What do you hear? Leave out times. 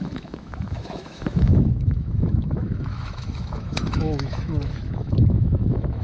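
Wind buffeting the microphone, with splashes from a hooked smallmouth bass thrashing at the surface by the shoreline rocks.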